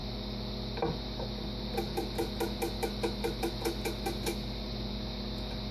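Wood lathe running with a steady hum while a turning tool cuts the face of a spinning wooden platter. There is a single knock about half a second in, then a run of quick ticks, about five a second, for a couple of seconds.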